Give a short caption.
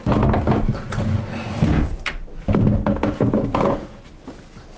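Heavy AGM batteries being handled into a battery box: irregular clunks, thuds and scraping as they are lifted, shifted and set down.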